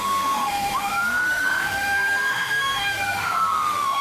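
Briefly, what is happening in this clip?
Emergency vehicle sirens on a rainy city street.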